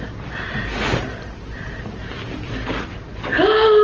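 Soft rustling of a fabric dust bag as a handbag is pulled out of it, then, near the end, a woman's drawn-out excited exclamation, falling in pitch.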